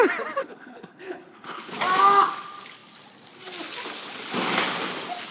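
Buckets of ice water poured over a seated man's head, the water pouring and splashing down onto him and the brick paving, heaviest near the end. Voices shout and laugh over it, about one and a half seconds in and at the very start.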